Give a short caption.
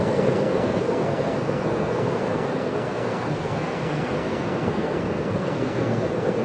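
Ocean surf: waves breaking and rolling in a steady, even rush of noise.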